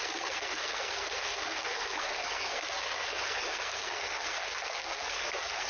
Genappe, Belgique - Ry d'Hez river
The Ry d'Hez river, flowing in a very bucolic landcape.